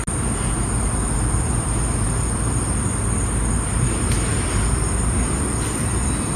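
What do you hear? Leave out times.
Steady high-pitched insect chorus, a continuous cricket-like trill.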